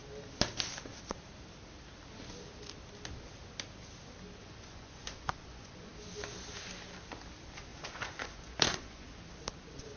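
A tabby kitten clawing and batting at a bathrobe belt over a fabric bath mat: scattered soft scratches, ticks and brief rustles of cloth, with the sharpest click about eight and a half seconds in.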